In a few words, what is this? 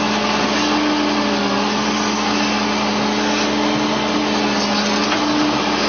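excavator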